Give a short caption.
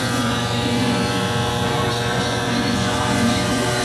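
Corded electric hair clippers buzzing steadily while they are run through hair close to the scalp.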